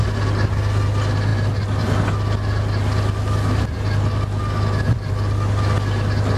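Boat engine running with a steady low drone, heard from inside the wheelhouse, briefly dipping a couple of times as the boat works through a choppy sea, with a noisy wash of spray over the windscreen.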